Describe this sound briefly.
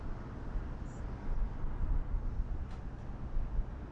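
Wind buffeting the microphone: a low, uneven rumble that rises and falls irregularly.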